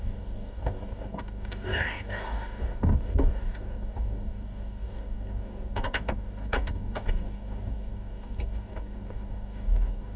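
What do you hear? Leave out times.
Irregular clicks, knocks and clatter of covers being fitted onto battery busbars and fastened with a hand tool, over a steady low hum.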